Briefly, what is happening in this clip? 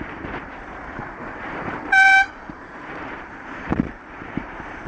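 Steady road and wind noise from riding a bicycle in traffic.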